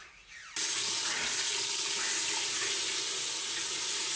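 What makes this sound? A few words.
faucet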